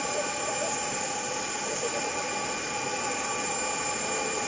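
Compact pedicure dust extractor fan running steadily: an even rushing hiss with a thin high whine.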